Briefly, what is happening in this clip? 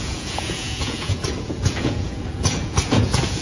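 Automatic cellophane overwrapping machine running: a steady mechanical noise with frequent, irregular clacks and knocks from its moving parts.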